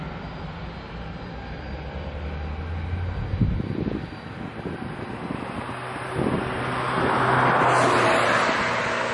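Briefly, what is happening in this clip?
Boeing 737-800's CFM56 jet engines running at taxi power as the airliner rolls slowly along the runway.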